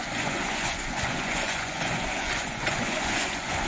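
Continuous splashing and sloshing of shallow flood water as several people wade through it, sweeping their arms through the water.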